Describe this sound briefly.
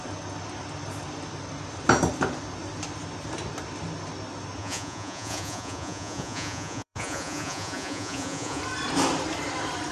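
Samosas deep-frying in hot oil with a steady sizzle, while a metal slotted spoon and a wire skimmer clink and scrape against the steel pan.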